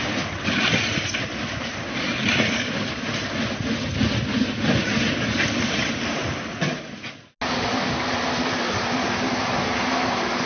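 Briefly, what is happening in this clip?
Truck-mounted well-drilling rig turning its auger into sandy ground.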